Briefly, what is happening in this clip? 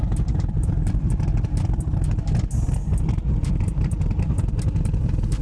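Drag-racing pickup truck's engine idling, loud and steady, with most of its sound deep and low and no revs.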